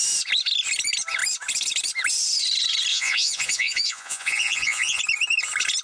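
A boy's furious screaming sped up four times, so it comes out as very high-pitched, squeaky, chipmunk-like shrieking, with sharp clicks of a keyboard being hammered.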